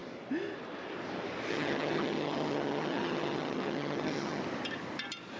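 Surf breaking and washing up the beach: a steady rushing noise, with a few sharp clicks a little after four and a half seconds in.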